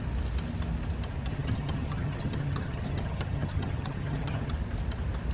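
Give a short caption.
Steritest Symbio peristaltic pump running at moderate speed, its rollers making a steady, rapid ticking over a low hum as it pumps rinse diluent through the tubing into the filter canisters.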